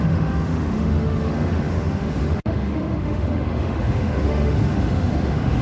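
Steady, fairly loud indoor background rumble with indistinct voices mixed in, broken by a momentary dropout a little past halfway.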